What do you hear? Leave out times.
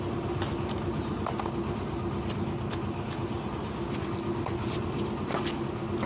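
A steady mechanical hum runs throughout. Over it come scattered sharp clicks and knocks of fired clay bricks being handled at a bricklaying site.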